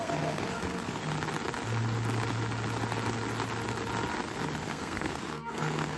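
Steady rain falling, an even dense hiss of drops on surfaces, with a low hum that comes and goes underneath.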